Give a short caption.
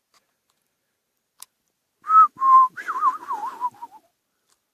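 A person whistling close by: two short notes.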